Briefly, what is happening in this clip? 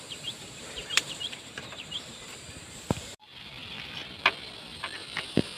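Fresh bean pods being shelled by hand: faint, scattered small snaps and clicks as pods are split and beans and pods drop into a steel bowl, with a faint insect hum behind.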